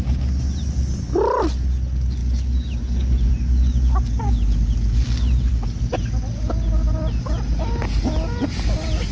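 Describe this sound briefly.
Chickens clucking softly now and then while foraging.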